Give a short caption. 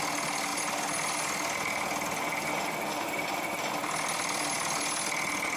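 Milling machine running with an end mill cutting into a brass part held in the vise. The noise is steady.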